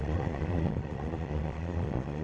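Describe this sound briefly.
Loaded BOXN open freight wagons passing close at speed, their steel wheels rumbling and clattering on the rails in a steady, loud wash of noise.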